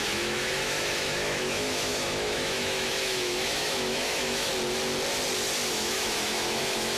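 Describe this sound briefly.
Supercharged engine of a modified pulling tractor at full throttle, dragging the sled through a pull.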